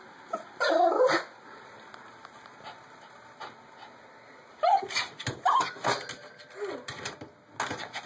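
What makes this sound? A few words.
dog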